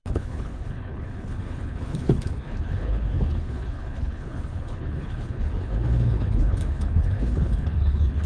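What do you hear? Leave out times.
The 2-litre four-cylinder turbodiesel of a BMW 320d E90 with a Supersport sport exhaust, heard from inside the cabin while driving.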